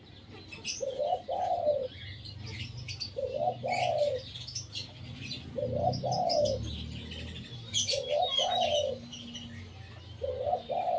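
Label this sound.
dove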